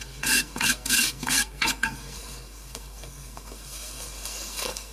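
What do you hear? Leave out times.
Rubbing and scraping against an earthenware cooking pot.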